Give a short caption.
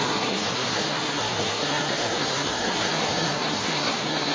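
Steady city traffic noise from a busy multi-lane street, with cars and a bus passing on the wet road.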